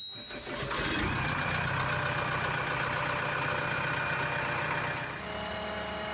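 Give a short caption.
A short beep.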